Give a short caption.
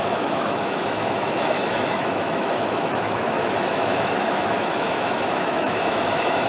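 Steady jet aircraft noise on an airport apron: an even, unbroken rush with a faint whine in it.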